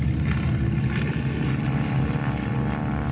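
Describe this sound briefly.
A formation of vintage Stearman-type biplanes taking off and climbing past, their piston engines and propellers making a steady drone.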